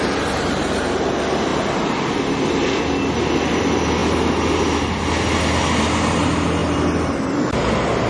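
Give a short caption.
Heavy trucks with trailers driving past close by, one after another: diesel engines running and tyre noise on the road, rising and falling as each one passes.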